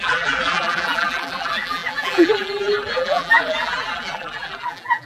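A burst of laughter that starts suddenly, runs loud and dense, and cuts off abruptly near the end.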